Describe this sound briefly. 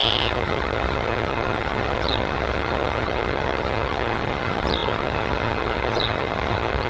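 A small bird calling outdoors.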